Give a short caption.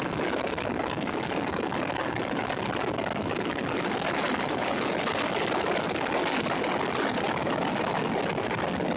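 Bass Cat bass boat running under outboard power: a steady rush of wind on the microphone and water along the hull over the engine.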